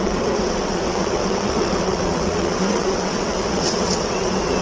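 Honeybees buzzing steadily over an open hive that is packed with bees.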